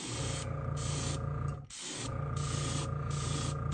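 Airbrush spraying paint in short on-and-off bursts, a hiss over a steady low hum, which stops for a moment about halfway through before spraying again.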